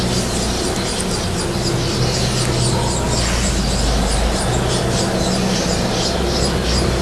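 Water trickling and dripping as a tyre is turned in a tub of water: a fast, irregular patter of small high blips over a low steady hum.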